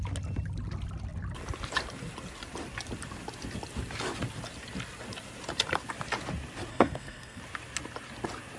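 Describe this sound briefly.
Water lapping and sloshing in a small paddling pool around a pig, with many short wet clicks and small splashes.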